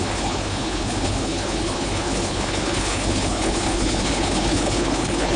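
Rotary drum hay and grass dryer running under test: a steady, loud mechanical drone with a low hum underneath.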